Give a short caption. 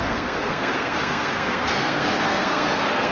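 Ice hockey play heard from rinkside: players calling and shouting to each other, with scattered knocks of sticks, puck and boards.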